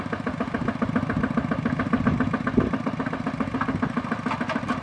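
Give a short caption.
Single-cylinder diesel engine of a Kubota RT140 two-wheel walking tractor running under load while pulling a heavily loaded straw trailer, a steady fast chugging with a few louder surges.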